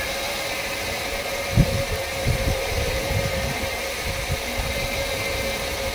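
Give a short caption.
Electric drill running steadily as a step drill bit cuts into a steel flat bar.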